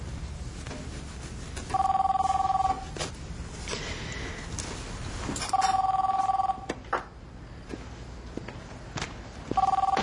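Telephone ringing three times, each ring about a second long and about four seconds apart. A few sharp knocks and clicks come in the last few seconds.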